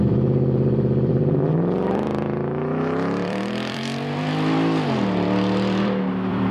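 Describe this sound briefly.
2011 Ford F-150's 5.0 V8 through a full 3-inch exhaust with a Carven R-series muffler, driving past. The engine note rises and falls with the throttle and gear changes.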